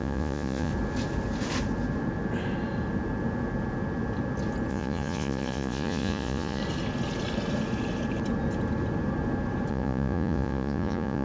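Green antifreeze coolant being poured from a jug into a car's coolant filler neck, a steady stream of liquid pouring in, over a steady hum with a thin high whine.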